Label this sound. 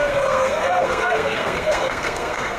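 voices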